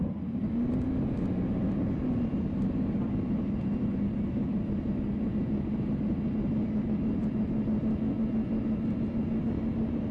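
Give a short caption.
Cummins ISL9 inline-six diesel of a NABI 40-foot suburban transit bus running steadily, heard from the rear of the cabin.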